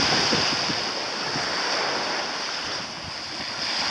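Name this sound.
wind and water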